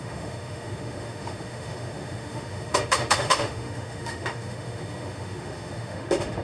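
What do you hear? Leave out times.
Steady hum of a kitchen range hood fan running over a wok stir-fry.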